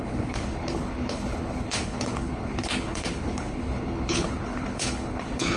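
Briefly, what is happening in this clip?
Poblano pepper skins crackling and popping as they blister and char over a gas burner flame.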